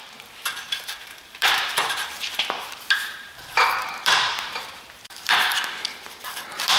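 Irregular metal clanks and knocks, about eight in all, as tools and rusty metal truck parts are handled and set down, each with a brief ringing tail.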